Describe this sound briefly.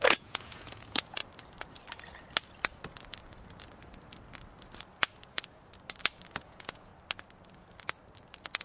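Wood campfire crackling and popping in irregular sharp snaps, with scattered metallic clinks and knocks from a small metal tin and cookware being handled.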